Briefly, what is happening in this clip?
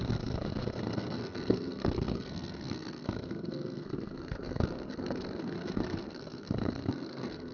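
Car and motorcycle engines idling and running close by in slow, jammed traffic, with frequent bumps and knocks on the microphone.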